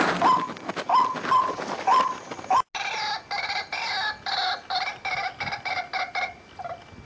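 Marsh birds of the rail family calling. First comes a run of short, upward-hooked calls about twice a second, with a brief rush of noise at the start. Then, after a break, a faster chattering series of calls at about four a second stops well before the end.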